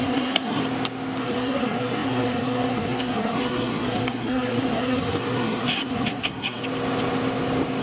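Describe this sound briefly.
A steady machine drone holding one constant pitch, over general crowd chatter.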